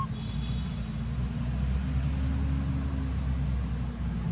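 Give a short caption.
Low rumble of a running engine, its pitch wavering slightly.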